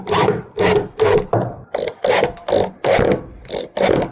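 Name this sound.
electric drill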